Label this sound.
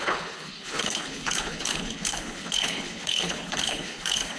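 ratchet wrench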